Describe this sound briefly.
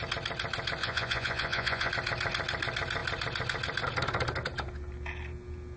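Homemade three-cylinder, single-acting pneumatic engine running on compressed air: a fast, even stream of sharp exhaust puffs and clatter from its rotary valve and cylinders.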